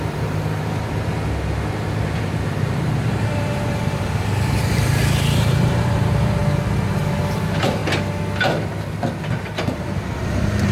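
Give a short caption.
Komatsu PC200 hydraulic excavator's diesel engine running steadily while it digs.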